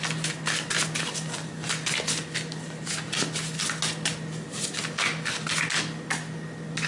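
A deck of tarot cards being shuffled by hand: a quick run of papery riffles and clicks, with two sharper snaps about five and six seconds in.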